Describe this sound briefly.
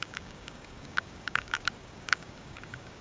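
Short, sharp chips and clicks from rainbow lorikeets chattering softly, coming irregularly in quick clusters of several at a time.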